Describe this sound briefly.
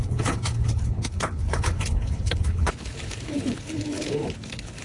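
A car driving, with a low rumble, while small volcanic stones (lapilli) strike its body and windshield in sharp, irregular clicks.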